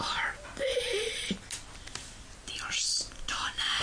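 Clear plastic bag of yarn skeins rustling and crinkling with scattered small clicks as it is handled, with a brief soft murmur of a voice about a second in.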